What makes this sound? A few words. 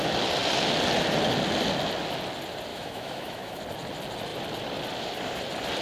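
wind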